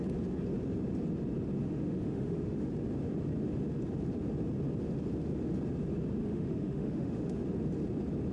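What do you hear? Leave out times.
Steady cabin noise of an Airbus A320-family jet airliner in its climb after take-off: an even, low rumble of engines and rushing air, heard from inside the cabin.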